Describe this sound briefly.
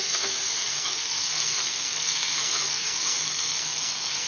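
Hake fillets frying on a ridged cast-iron grill pan.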